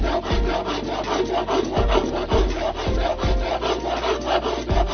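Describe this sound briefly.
A steel hand file rasping along the edge of a clamped wooden piece in rapid back-and-forth strokes: a steady, coarse scraping of metal teeth cutting wood.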